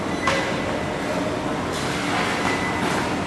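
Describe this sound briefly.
Machinery running in a robotic car-body welding line.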